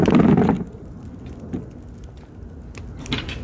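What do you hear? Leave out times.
Wood fire burning in a pit, crackling with scattered sharp snaps.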